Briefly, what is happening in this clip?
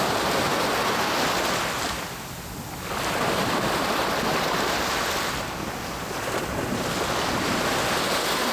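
Sea waves washing onto the shore.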